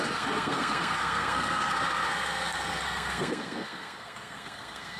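Diesel-electric locomotive standing with its engine running: a low rumble with a high whine on top. The rumble drops away about three and a half seconds in and the sound gets quieter.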